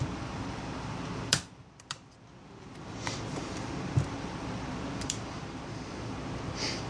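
Plastic clips of an LG Nexus 5's back cover clicking and snapping loose as a thin metal pry tool is worked around the edge, with the sharpest snap about a second in and a few lighter clicks and scrapes after.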